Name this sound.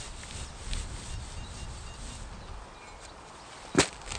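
scraping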